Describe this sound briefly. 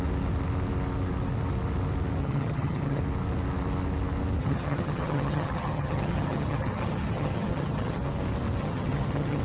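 An ultralight aircraft's piston engine and propeller running at a steady drone, with a rushing noise underneath.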